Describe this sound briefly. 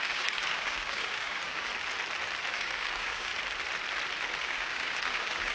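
Studio audience, largely children, applauding steadily.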